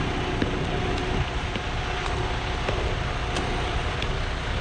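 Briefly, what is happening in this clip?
Semi truck's diesel engine idling steadily, a constant low hum with a faint steady tone above it and a few light knocks.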